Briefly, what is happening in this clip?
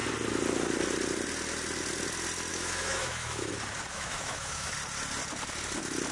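Motor scooters riding past in city street traffic, their small engines running, over a steady hum of traffic.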